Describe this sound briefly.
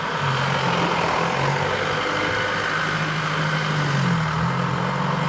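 A motor vehicle's engine running, a steady low drone that grows a little louder.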